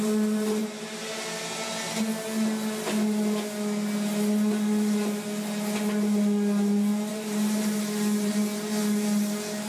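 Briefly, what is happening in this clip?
Electric sander running on a countertop: a steady motor hum with the gritty hiss of abrasive on the surface.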